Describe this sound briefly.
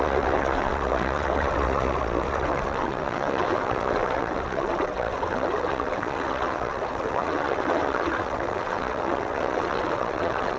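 Steady rush of churning river water flowing out past a floodgate.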